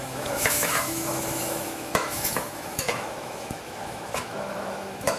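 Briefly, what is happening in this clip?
A large metal spoon stirring chicken and mushrooms through a cornstarch-thickened sauce in a stainless steel saucepan.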